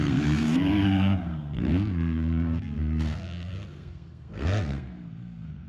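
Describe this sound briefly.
Yamaha YZ250F dirt bike's four-stroke single-cylinder engine being ridden hard, revving up and down over and over as the throttle opens and closes through gear changes.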